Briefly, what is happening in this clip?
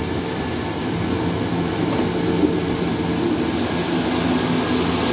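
Class 170 Turbostar diesel multiple unit's underfloor diesel engines idling.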